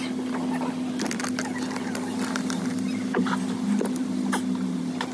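Light rustling and a few sharp plastic clicks as wiring-harness connectors and loose wires are handled, over a steady low hum.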